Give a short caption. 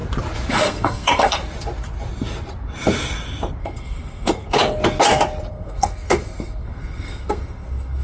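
Scattered metallic clinks and knocks from a steel lower control arm being worked into place on a van's front suspension, a few of them ringing briefly.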